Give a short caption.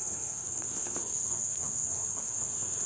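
Steady high-pitched trill of crickets. A few faint puffs from a beekeeper's bellows smoker come through it.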